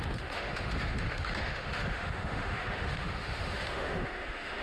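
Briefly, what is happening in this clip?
A downhill mountain bike riding fast down a dirt trail. Wind buffets the microphone, the tyres rumble, and the bike clatters sharply and often over bumps.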